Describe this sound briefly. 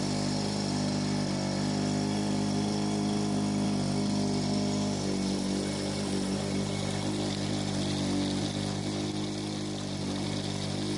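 Water rushing down an aluminium sluice box over a Goldhog washer mat, with a motor droning steadily underneath.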